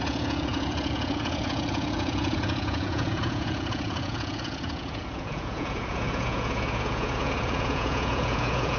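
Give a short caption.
Diesel locomotive engine running steadily.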